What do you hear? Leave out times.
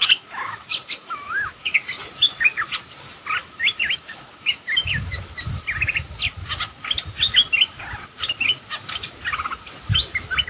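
Bulbuls calling: a dense, unbroken stream of short chirps and quick whistled notes, with several birds overlapping.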